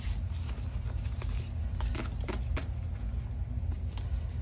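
Paper sticker sheets being handled and shuffled: light rustles and a few short soft ticks, over a steady low hum.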